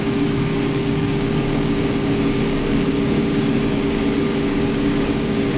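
Yak-52's nine-cylinder Vedeneyev M-14P radial engine and propeller droning steadily in cruise, heard from inside the cockpit.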